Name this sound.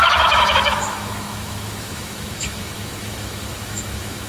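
turkey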